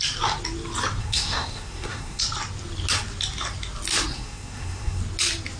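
A person eating with sharp, irregular clicks and smacks of chewing, along with fresh leaves being picked and folded by hand. The loudest clicks come about three, four and five and a half seconds in.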